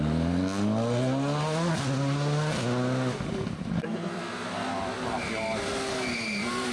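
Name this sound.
rally car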